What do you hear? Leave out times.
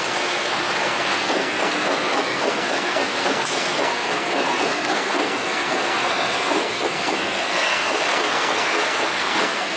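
Automatic bottle capping and labeling line running: conveyor and machinery clattering steadily as plastic bottles rattle along the line, with a faint steady hum through much of it.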